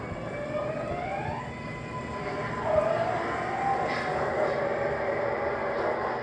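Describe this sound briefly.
MTH R-142A O-gauge model subway train pulling away on its track.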